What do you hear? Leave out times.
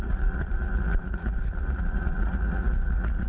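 Stand-up jet ski engine running steadily at speed, its pitch holding nearly level, under a heavy low rumble. Short sharp slaps of the hull and spray hitting the water break in now and then.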